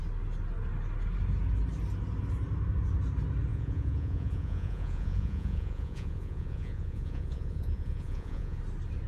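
Double-decker bus heard from inside on the move: a steady low rumble of engine and road, with the engine note rising near the end as the bus picks up speed.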